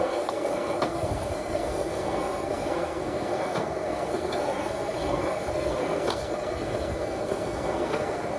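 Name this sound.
gas burner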